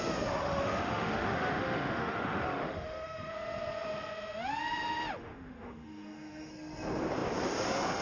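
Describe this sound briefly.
Eachine Wizard X220 racing quadcopter's brushless motors and propellers whining, the pitch rising and falling with the throttle.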